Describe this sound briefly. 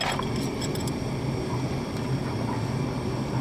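Portable butane gas stove burning steadily under a grill pan, a low even hum, with a few light clicks and taps of chopsticks and dishes.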